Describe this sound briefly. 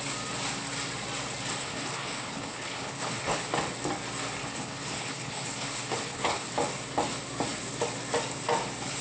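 Ground pork sausage sizzling as it browns in a frying pan, with a steady hiss.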